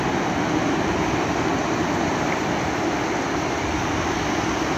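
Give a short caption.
Ocean surf breaking offshore and washing up a flat sandy beach.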